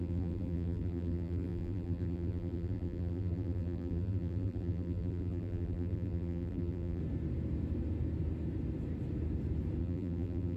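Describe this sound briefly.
Steady cabin noise inside an Airbus A320-family jet airliner climbing after takeoff: the wing-mounted turbofan engines and airflow make a constant low rumble, with faint steady whining tones above it.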